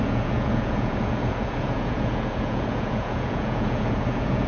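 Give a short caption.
Semi-truck's diesel engine running steadily, heard from inside the cab.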